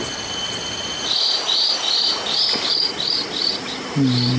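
Insects calling: a thin, steady high-pitched drone, joined about a second in by a regular high chirping of about three chirps a second.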